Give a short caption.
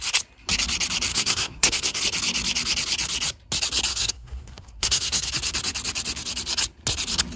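Walrus ivory being hand-sanded with folded sandpaper: runs of quick back-and-forth scratchy strokes, broken by short pauses.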